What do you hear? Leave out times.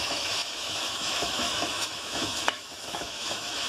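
Raw rice frying in hot oil with potato and onion in a pot: a steady sizzle with the scrape of a wooden spoon stirring it through.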